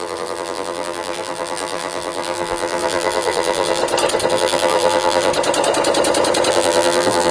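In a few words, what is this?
model steam engine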